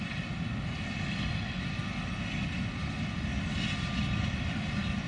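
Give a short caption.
Aberdeen and Rockfish Railroad freight train of covered hopper and tank cars rolling slowly past: a steady low rumble of wheels on rail, with scattered clicks and faint high ringing tones.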